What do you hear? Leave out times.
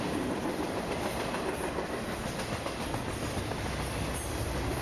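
Double-stack intermodal freight train rolling past close by: a steady, loud rumble of steel wheels on the rails and the clatter of the loaded well cars.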